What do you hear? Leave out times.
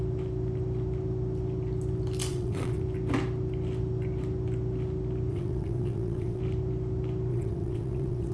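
A person chewing and crunching chips and a sandwich, with scattered crisp crunches over a steady background hum.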